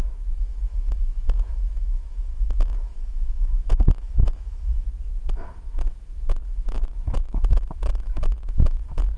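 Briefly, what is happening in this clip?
Steady low rumble and thumping of a body-worn camera being jostled, as the runner climbs over a wooden obstacle.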